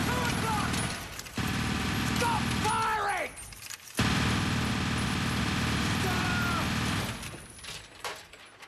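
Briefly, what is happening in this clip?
Machine gun firing in long rapid bursts, three of them.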